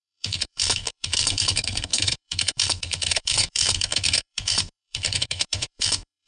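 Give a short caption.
Typing on a computer keyboard.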